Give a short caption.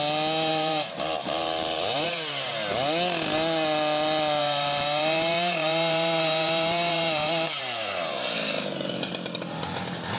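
STIHL MS 881 two-stroke chainsaw running at full throttle, cutting through a teak log.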